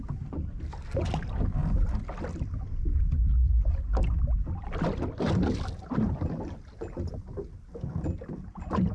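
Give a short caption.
Water lapping and slapping against the hull of a small drifting boat, with irregular knocks and clicks and wind rumble on the microphone.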